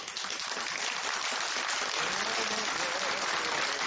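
Audience applauding, a dense, steady clatter of many hands clapping, with a faint voice under it for a moment past the middle.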